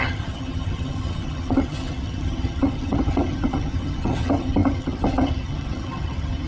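Light clicks and taps of a wooden spoon against a glass plate as ketchup is spread over flatbread: one early, then about a dozen in an irregular cluster through the middle, over a steady low hum.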